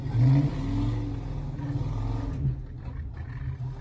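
Old flatbed rat rod truck's engine revving as the truck drives through snow. It peaks loudest about half a second in, then runs on at fluctuating high revs.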